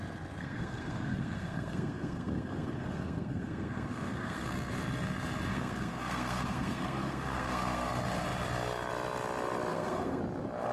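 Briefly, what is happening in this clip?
Paramotor engine and propeller droning as the powered paraglider flies low overhead.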